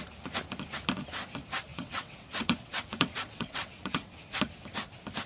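Column pipe being turned by hand to screw it into the coupling of the pipe below: a quick, irregular run of faint clicks and scrapes from the threads and from hands gripping and rubbing the pipe, about four or five a second.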